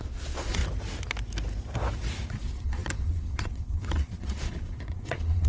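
Fingers prying at a plastic under-dash fuse box cover: scattered light plastic clicks and scraping, with a few sharper clicks near the end as the cover works loose.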